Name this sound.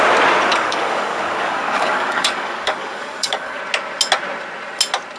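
vehicle, socket wrench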